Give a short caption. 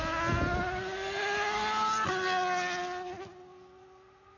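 Single-seater racing car engine accelerating past, its pitch rising steadily.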